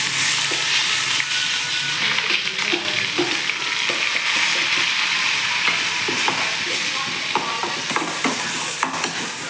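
Chopped onions sizzling as they hit hot oil in a metal kadai, with a steady hiss throughout. A perforated steel spoon stirs them, clicking and scraping against the pan, with the clicks coming most often in the second half.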